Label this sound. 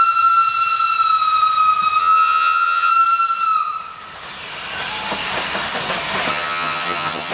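steam locomotive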